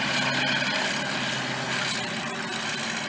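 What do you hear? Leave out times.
Caterpillar 922 wheel loader's diesel engine running as the machine pulls away across packed snow.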